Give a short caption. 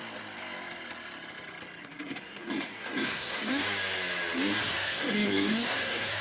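Sova (Voskhod 3M-01) motorcycle engine catching and running, blipped up and down in rev several times. It runs slightly lean, which the owner puts down to its Chinese carburettor.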